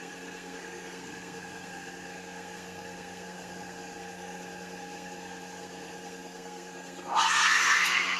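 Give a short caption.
Espresso machine humming steadily with a cup under the group head.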